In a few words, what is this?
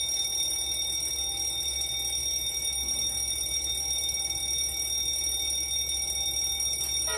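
crossing bell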